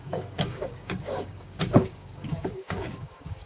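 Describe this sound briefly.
Wooden spatula knocking and scraping against a stainless steel wok while stirring a sauce being thickened with cornstarch slurry.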